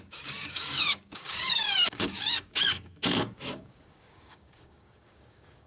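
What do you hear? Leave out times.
DeWalt cordless drill driving screws into a shutter hinge in several short bursts, its motor whine gliding up and down in pitch as the trigger is squeezed and eased off.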